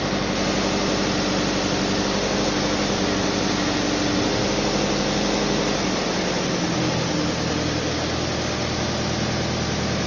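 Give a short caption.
Kubota M8580 tractor's four-cylinder diesel engine running steadily while the hydraulic front loader and grapple bucket are raised and curled.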